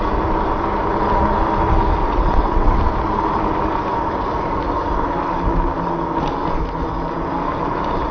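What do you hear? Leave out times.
The Rad Rover e-bike's 26 x 4-inch fat tires humming steadily on pavement as it rolls along, over a constant low rumble.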